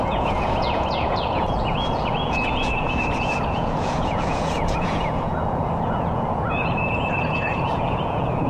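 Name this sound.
turkey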